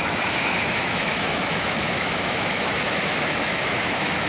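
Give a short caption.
Pyrotechnics burning in a metal-frame cage, throwing sparks and smoke: a loud, steady rushing roar that keeps up without a break.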